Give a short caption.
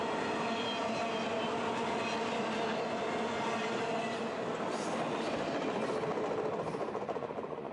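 Freight train cars, tall autorack cars, rolling past on steel wheels: a loud steady rumble with clicking from the wheels over the rail and a steady squealing tone from the wheels.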